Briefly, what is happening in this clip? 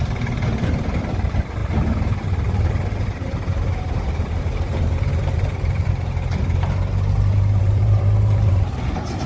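Diesel engines of a JCB 3DX backhoe loader and a farm tractor running as they drive slowly, a steady low engine note throughout.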